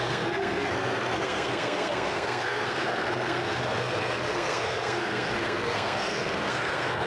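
Several 1/10-scale electric RC stadium trucks racing around an indoor track: a steady, loud blend of motor whine and tyre noise in a large hall.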